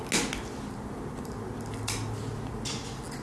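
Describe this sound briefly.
Wire cutters snipping the excess resistor leads off a soldered LED board.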